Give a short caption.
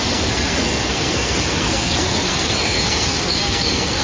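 Waterfall: a steady, even rush of falling water, with a few faint high chirps over it.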